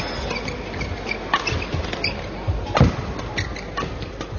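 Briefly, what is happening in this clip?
Badminton rally: rackets strike the shuttlecock several times.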